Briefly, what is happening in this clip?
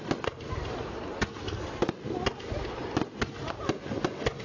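Starmine fireworks barrage.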